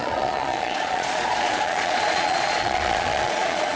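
A large audience applauding in a hall, a steady, fairly quiet patter of many hands.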